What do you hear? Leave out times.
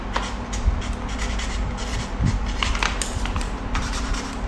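A marker pen writing on a brown paper envelope, in short irregular strokes with small taps of the tip, over a steady low hum.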